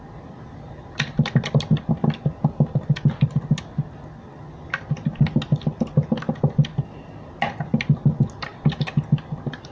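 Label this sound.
slime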